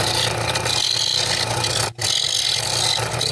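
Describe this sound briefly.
Scroll saw running steadily, its fine blade cutting through a wooden blank: a low motor hum under a sawing hiss.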